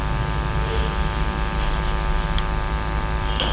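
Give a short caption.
Steady electrical mains hum and buzz on the recording, with a few faint short clicks.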